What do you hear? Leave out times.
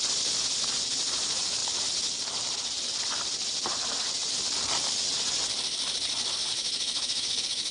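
Western diamondback rattlesnakes rattling: a steady, high, dry buzz of defensive warning.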